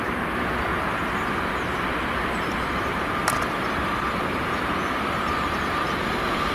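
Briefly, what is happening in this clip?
Bombardier Talent 3 (class 8442) electric multiple unit approaching, a steady rush of running noise slowly growing louder.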